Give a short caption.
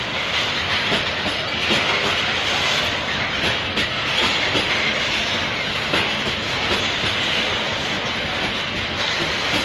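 Freight train of covered cement hopper wagons rolling past, with a steady rumble of steel wheels on the rails and irregular clacking as the wheels pass over the track.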